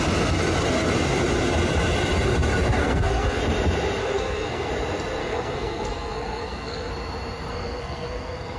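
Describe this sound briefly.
JR Kyushu 811 series electric train pulling away from a station: its traction motors whine, rising in pitch as it gathers speed, over wheel and rail rumble.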